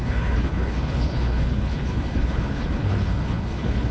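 City street traffic: a steady low noise of passing vehicles.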